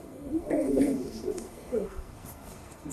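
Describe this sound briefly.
Low, wavering cooing calls of a bird, several in a row.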